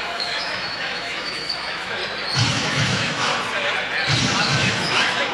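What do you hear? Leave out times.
A basketball dribbled on a hardwood gym floor during live play, with indistinct voices of players and spectators echoing in the gym.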